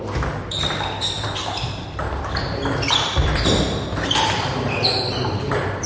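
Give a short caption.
Table tennis ball in play: a string of sharp clicks as the ball strikes the bats and the table.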